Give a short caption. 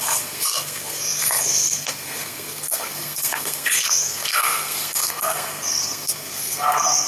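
A macaque chewing coconut flesh, with soft crunching clicks.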